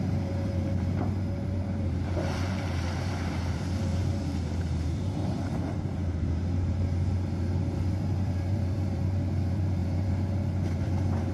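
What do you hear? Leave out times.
Komatsu PC210 excavator's six-cylinder diesel engine running steadily under a very heavy load as the machine tracks through deep mud: a constant low drone with an even whine above it.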